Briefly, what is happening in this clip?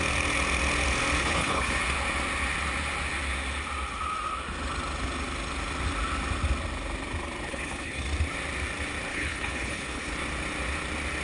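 Sodi kart's engine running at racing speed, heard from on board. Its pitch climbs over and over as it accelerates.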